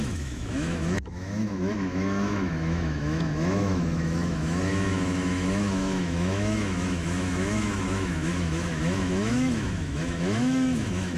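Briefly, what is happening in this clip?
Snowmobile engine running steadily.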